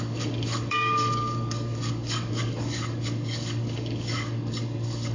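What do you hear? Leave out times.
Wooden spatula scraping and clicking against a metal pan while gram flour is stirred and roasted in oil.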